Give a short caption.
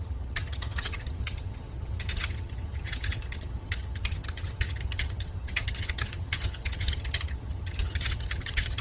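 Computer keyboard typing: a faint, irregular run of key clicks as code is entered.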